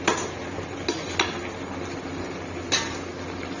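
A spatula stirring mutton pieces and onions in an open metal pressure cooker, knocking against the pot four times over a faint steady sizzle of the frying meat.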